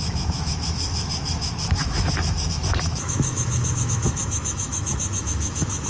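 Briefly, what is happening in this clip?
Insects chirring outdoors: a high-pitched buzz of fast, evenly spaced pulses that goes on without a break.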